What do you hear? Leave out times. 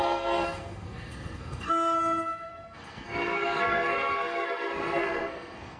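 Commuter train locomotive's multi-note air horn sounding two short blasts, one long blast and another short blast.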